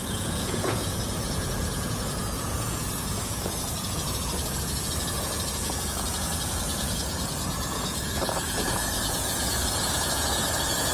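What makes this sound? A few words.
model steam locomotive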